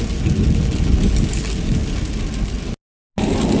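Car cabin noise while driving on a rain-soaked road: engine and wet tyres in a steady low rumble. It cuts out for a moment about three seconds in, then picks up again.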